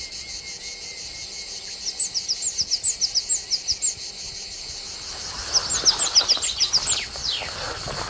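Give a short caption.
Steady high-pitched insect drone in sunny woodland.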